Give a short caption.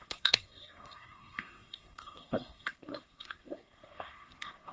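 Close-up eating sounds: a spoon clinking and scraping in a glass of creamy drink, with chewing and sipping from the glass. Short sharp clicks and mouth noises come irregularly throughout.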